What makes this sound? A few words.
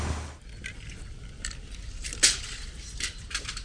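truck engine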